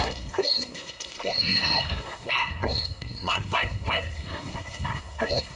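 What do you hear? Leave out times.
Small herding dogs yapping and yelping excitedly as they chase sheep, many short rising-and-falling yips throughout, over a steady rumble.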